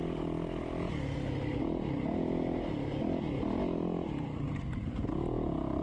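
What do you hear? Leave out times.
Dirt bike engine running under load, its pitch rising and falling as the throttle is worked on and off.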